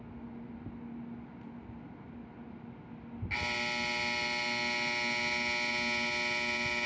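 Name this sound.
train horn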